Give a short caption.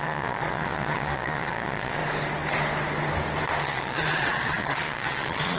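Ice hockey play on a rink: skate blades scraping the ice.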